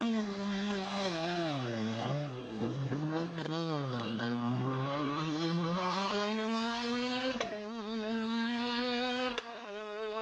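Rally car engine coming off the throttle and blipping down through the gears for a hairpin, then accelerating out with the revs rising steadily, with a shift near the end.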